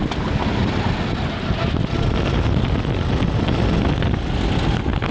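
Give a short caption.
Racing kart engine heard from its onboard camera, climbing in pitch as it accelerates and falling away as it backs off.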